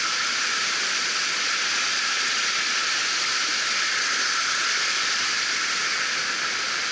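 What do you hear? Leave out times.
Steady rush of a rocky mountain stream, water cascading over boulders, an even hiss with no break.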